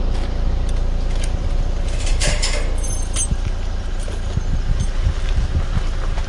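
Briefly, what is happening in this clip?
Steady low rumble of a running vehicle.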